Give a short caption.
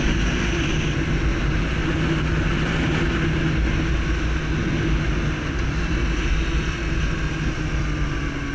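Sport motorcycle engine running under way.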